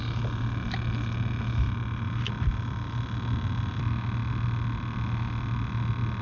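Steady low hum of a small electric motor with a faint high whine over it, broken by a few light clicks and taps, the sharpest just under two and a half seconds in.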